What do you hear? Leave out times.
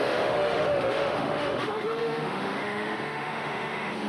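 Honda dirt bike's engine held at high revs in a burnout, its note wavering up and down as the rear wheel spins.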